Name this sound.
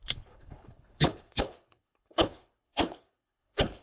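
pistol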